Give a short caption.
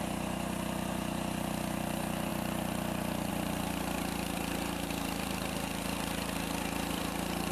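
Frontier OS23 portable bandsaw mill's small gasoline engine running steadily while the band blade cuts through a log, its pitch wavering slightly as the load changes.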